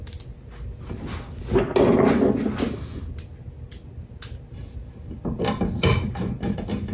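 Light clicks and rattles of small screws and hardware being handled and sorted, with a louder rustling clatter about one and a half seconds in and another cluster of clicks about five seconds in.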